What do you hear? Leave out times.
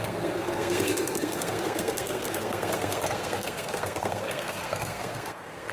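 HO-scale model train running along the track: the motor hums and the wheels rattle and tick over the rails.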